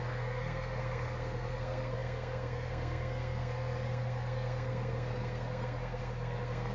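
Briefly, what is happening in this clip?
Narrowboat's diesel engine running steadily at cruising speed, a constant low hum with a steady higher tone over it, inside a brick canal tunnel.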